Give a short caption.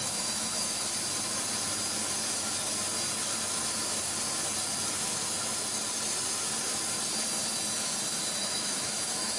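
AMIX PT-100 horizontal band sawmill running: its electric drive motor and spinning band blade give a steady high hiss.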